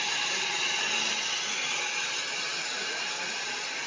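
Narrow-gauge steam locomotive letting off steam: a loud, steady hiss that eases slightly toward the end.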